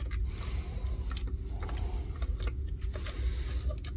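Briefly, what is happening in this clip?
Small clicks and light rubbing of plastic parts as the laser head of a DeWalt DCE089G laser level is pushed and slid into its housing, over a steady low hum.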